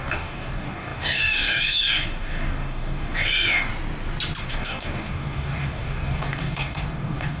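Kitten meowing twice: one long, high, rising-and-falling meow, then a shorter one. Several sharp clicks follow in the second half.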